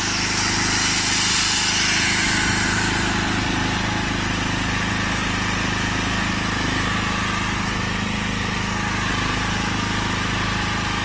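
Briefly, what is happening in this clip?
Zipper ZI-STE8000 generator's single-cylinder four-stroke petrol engine starting on its remote electric start and settling at once into a steady run.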